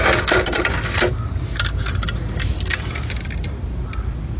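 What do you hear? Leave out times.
Small die-cast toy vehicles clicking and clinking as they are handled and set down on a plastic play set.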